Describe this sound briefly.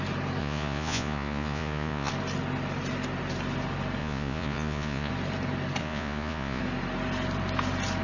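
Antonio Carraro TRX9900 tractor's diesel engine running steadily under load as it drags a large log, with a few sharp clicks over it.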